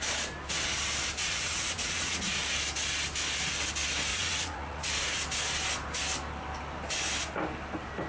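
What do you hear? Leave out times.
Power sander working a surface.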